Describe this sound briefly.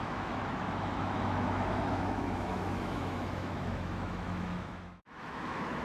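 Airbus A350's Rolls-Royce Trent XWB turbofans on final approach, passing low overhead: a loud jet roar with a whine that slides down in pitch as it goes by, swelling again as it moves away.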